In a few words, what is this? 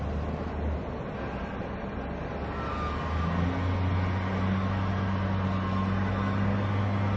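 log stacker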